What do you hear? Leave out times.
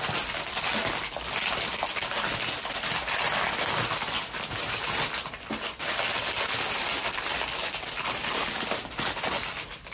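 Packaging crinkling and rustling as an item is unwrapped by hand, a continuous run of small crackles.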